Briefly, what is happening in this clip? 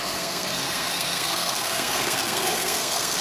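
Lionel rail inspection car's electric motor pulling two passenger cars around three-rail toy train track.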